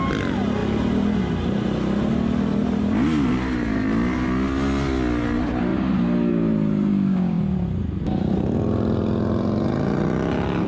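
Supermoto motorcycle engine revving as it rides, its pitch rising and falling again and again as the throttle is opened and closed, with a sudden brief cut about seven and a half seconds in before it climbs again.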